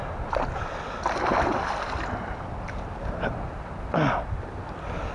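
Water splashing in short irregular bursts as a hooked pike thrashes at the surface beside a landing net, with one louder splash about four seconds in.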